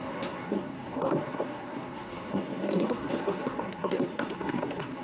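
Swing rope being handled and tugged through a plastic rope fitting: soft rubbing and rustling with scattered small clicks.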